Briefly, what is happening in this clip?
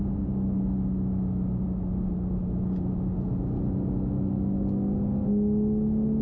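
Porsche 991.2 911 GT3 Touring's naturally aspirated flat-six engine under way, holding a steady note for most of the time.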